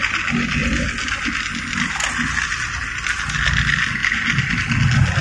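Battery-powered plastic toy train running along plastic track, its small electric motor and gears giving a steady, high-pitched whirring buzz.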